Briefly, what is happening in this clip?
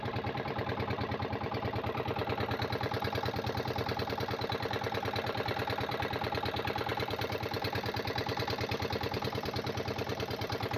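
Small fishing boat's engine running steadily at an even speed, a close, continuous chugging with no change in pace.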